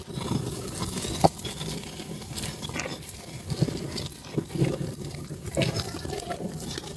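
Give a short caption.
Hands squeezing and kneading soaked, mushy red Nuvo bar soap in thick lather: irregular wet squelches with small crackles and pops of the foam.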